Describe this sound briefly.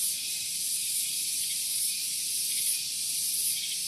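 Cicadas buzzing in the tree canopy, a dense high-pitched drone.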